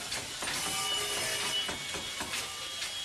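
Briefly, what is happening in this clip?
Plywood skate-ramp construction.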